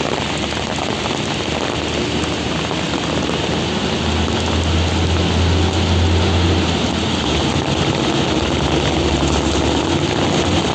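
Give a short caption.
Heavy rain pouring onto a wet street.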